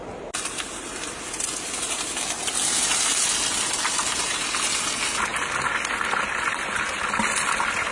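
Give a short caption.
A run of wet cooking sounds in separate cut-together stretches: water and food being handled.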